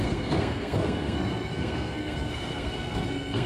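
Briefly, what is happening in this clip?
Tokyu 5050 series 4000-subseries electric train running past, its wheels clicking irregularly over rail joints over a steady rumble.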